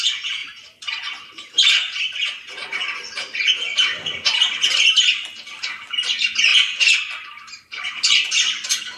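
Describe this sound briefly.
Pet budgerigars chattering together without pause: a dense stream of short chirps and calls from several birds at once.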